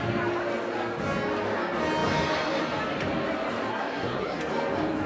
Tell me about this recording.
80th anniversary of local library. big band playing, audience and ambience